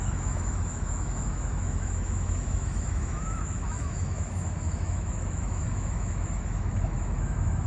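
Summer evening outdoor city ambience: a steady low rumble of the city with a thin, unbroken high buzz of insects over it, and one faint short chirp about three and a half seconds in.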